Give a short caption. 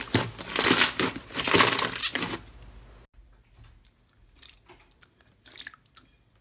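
Hands kneading and stretching a large mass of green slime: a dense run of sticky crackling and popping.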